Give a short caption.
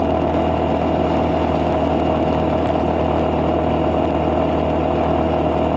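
Engine of a moving road vehicle running steadily at an even cruising speed: a continuous hum with no change in pitch.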